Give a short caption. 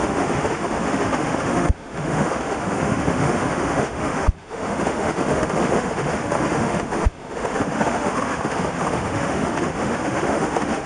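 Broken skim ice rattling and scraping against a metal boat hull as the boat pushes through a channel of ice floes: a dense, continuous crackling rush that drops out briefly several times.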